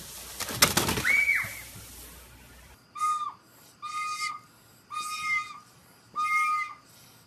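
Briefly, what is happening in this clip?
A toddler blowing short toots on an orange plastic toy recorder, about twenty single notes in a row, the first few lower and the rest higher, each note sagging as it ends.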